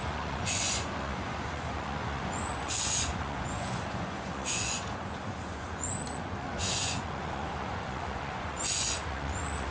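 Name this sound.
breathing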